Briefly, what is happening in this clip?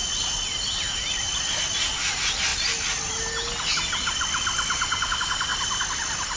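Outdoor ambience of birds and insects chirping.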